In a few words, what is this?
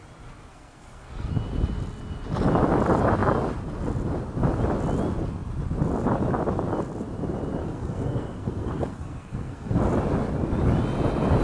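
wind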